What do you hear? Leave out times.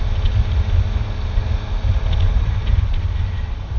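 Steady low rumble of wind buffeting the microphone and road noise while riding in the open bed of a moving pickup truck.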